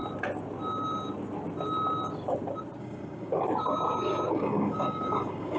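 Bobcat E32 mini excavator's travel alarm beeping about once a second as the machine tracks, over the steady running of its diesel engine and a few clanks from the tracks.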